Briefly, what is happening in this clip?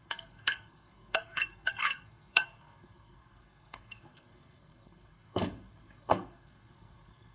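A kitchen utensil clinking and scraping against glass mixing bowls as a thick white mixture is scraped from one bowl into another.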